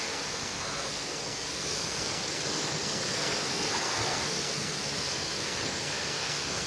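Steady hiss of a high-pressure water spray, with a faint low hum running under it.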